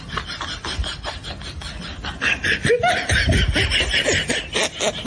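Laughter: a fast run of short laughing bursts that swells and gets louder about two and a half seconds in.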